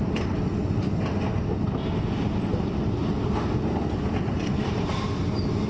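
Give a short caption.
Demolition site noise: tracked excavators running steadily, with clanking and crashing of metal and debris as the building is pulled down.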